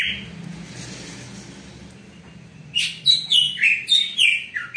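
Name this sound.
leafbird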